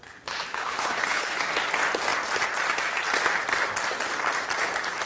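Audience applause, starting about half a second in and fading out near the end.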